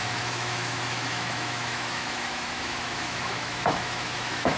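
Steady hum of workshop machinery, with two sharp knocks less than a second apart near the end as a formed acrylic bathtub shell is handled and set against the molded tubs.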